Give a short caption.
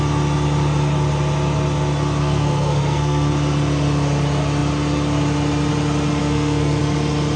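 Old log skidder's diesel engine running steadily, heard from inside its open cage cab.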